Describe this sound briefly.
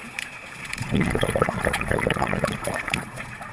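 Scuba diver breathing through a regulator, heard underwater.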